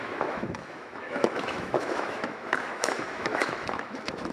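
Ball hockey sticks and ball clacking on the court in a rapid, irregular series of sharp knocks.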